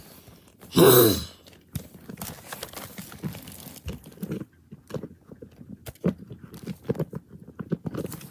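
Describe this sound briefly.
Plastic animal figures being handled and knocked about on a carpet: a run of small clicks, scuffs and rustles.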